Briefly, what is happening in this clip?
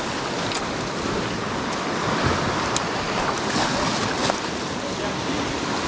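Small Atlantic waves washing and breaking over low rocks at the shoreline, with wind buffeting the microphone.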